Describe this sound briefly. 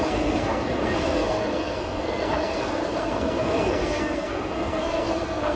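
Autorack freight cars of a long train rolling steadily past, with continuous wheel-on-rail noise and faint high squealing tones that drift in pitch.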